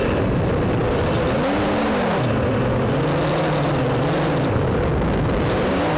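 A drone's electric motors and propellers running close to the microphone, with a steady high hum and lower tones that rise and fall several times as the throttle changes, over a rushing noise.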